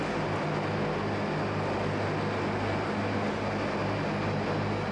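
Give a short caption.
Olive oil mill machinery running steadily inside the factory: a loud, even mechanical drone with a constant low hum.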